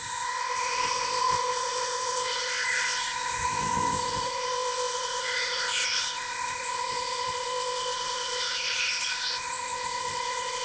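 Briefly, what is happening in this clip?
Hand-held rotary tool with a cut-off disc grinding through a metal ring: a steady whine over a grinding hiss.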